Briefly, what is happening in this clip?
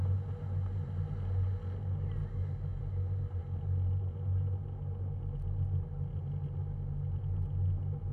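A motorboat's engine running under way.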